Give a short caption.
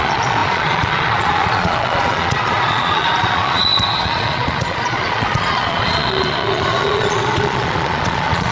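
Volleyball being played in a large, echoing hall: a ball being struck and sneakers squeaking on the sport court now and then, over steady background chatter from players and spectators.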